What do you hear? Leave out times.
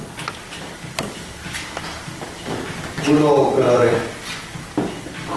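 Mostly speech: a person speaking briefly.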